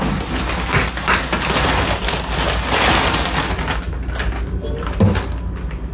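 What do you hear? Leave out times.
Rustling of a bag being handled, with small makeup items clicking and knocking as they are sorted and packed.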